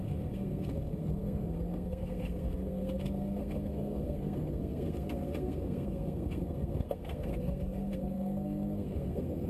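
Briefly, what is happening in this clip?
Rally car engine heard from inside the cabin, revving up and down through gear changes at speed on a gravel stage, with stones and gravel clicking against the car.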